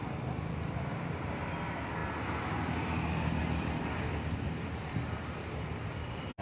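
Steady hum of street traffic with a low rumble and no distinct events. The sound drops out for an instant near the end.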